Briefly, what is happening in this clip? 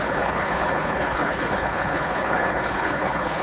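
Diesel engine of a moored 330-ton gravel carrier running steadily: a constant machine drone with a low hum and fixed tones, no change in speed.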